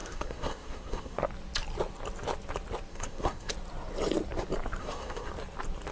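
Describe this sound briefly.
Close-miked eating sounds: a person chewing and biting spoonfuls of rice-cake and dumpling soup, with wet mouth clicks throughout and a few sharp clinks of the spoon against the glass bowl.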